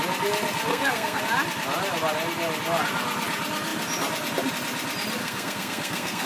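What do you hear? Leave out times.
Auto-rickshaw engine idling with a steady, rapid beat, with voices talking faintly over it.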